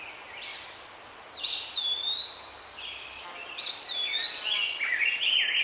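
Wild birds singing and calling: clear, high whistled notes that slide up and down, several voices overlapping, growing busier and louder near the end.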